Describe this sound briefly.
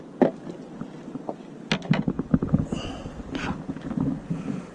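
Footsteps through dry twigs and brush, with spruce branches rustling and brushing past, and scattered snapping knocks.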